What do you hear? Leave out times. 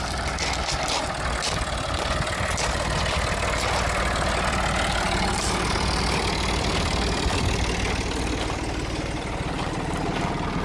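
John Deere 5410 N tractor's four-cylinder diesel engine running.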